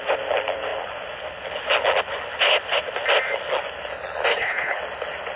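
Midland NOAA weather radio's small speaker hissing with reception static and crackle, then two short two-tone data bursts about a second apart in the second half: the SAME end-of-message codes that close the EAS Required Monthly Test broadcast.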